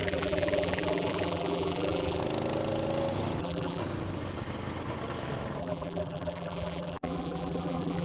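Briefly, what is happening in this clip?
Predator 212 single-cylinder four-stroke engine on a wooden go-kart running under throttle as the kart drives off.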